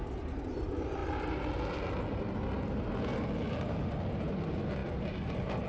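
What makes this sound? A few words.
airplane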